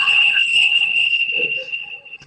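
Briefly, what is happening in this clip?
Audio feedback whistle on an open video-call microphone.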